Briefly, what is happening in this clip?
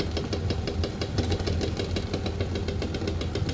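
Eggs boiling in a stainless steel saucepan: water bubbling steadily with a fast, dense rattle as the eggs knock against the pot, over a low steady hum.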